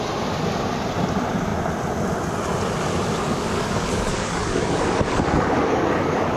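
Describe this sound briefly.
Steady rush of a small brook's water spilling out of a culvert and tumbling over rocks into a pool.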